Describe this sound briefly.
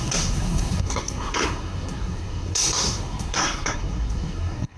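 Egg omelette sizzling in a frying pan while a metal slotted spatula and spoon scrape and tap against the pan.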